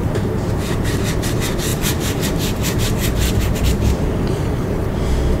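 Ink brush working back and forth on paper, a faint rapid run of scratchy strokes, about six a second, from about half a second in until past the middle.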